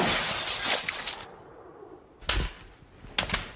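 Glass shattering: a sudden crash of breaking window glass, with shards falling away over about a second, as a police sniper's shot goes through the pane. A heavy thump follows near two and a half seconds in, then two sharper knocks near the end.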